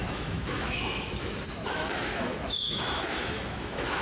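Scattered thuds of squash balls and short, high squeaks of court shoes on a wooden court floor.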